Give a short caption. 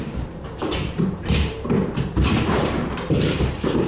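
Cats' paws thumping and scrabbling on a hardwood floor as they leap and chase, in irregular knocks and scuffs.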